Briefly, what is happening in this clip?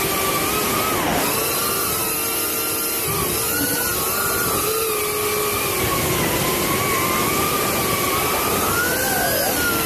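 Ducted FPV cinewhoop drone's electric motors and propellers whining, picked up by the camera mounted on the drone. The pitch wavers up and down continuously as the throttle changes, over a steady airy hiss.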